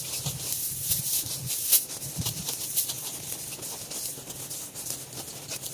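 Dry wheat stalks crackling and rustling as they are cut with hand sickles: a run of short, crisp cuts, the loudest about two seconds in.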